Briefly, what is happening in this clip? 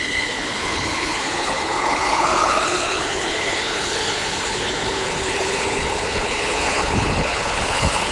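Keikyu 1000-series electric train pulling away from the platform.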